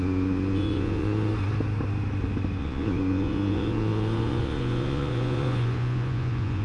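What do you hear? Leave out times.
Kawasaki Z900's inline-four engine under way, its note rising and falling with the throttle.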